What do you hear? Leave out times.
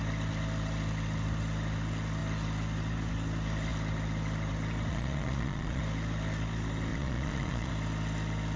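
Massey Ferguson GC1723E subcompact tractor's three-cylinder diesel engine running at a steady speed while its backhoe is worked.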